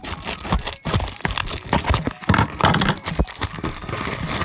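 Pink metallic foil mailer crinkling and tearing as it is opened, an irregular run of crackles that is loudest about two and a half seconds in.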